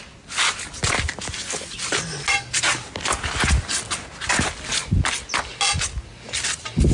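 Sandalled footsteps shuffling on a stone-tiled floor, with scattered taps and knocks from walking sticks on the tile. A louder thump comes near the end.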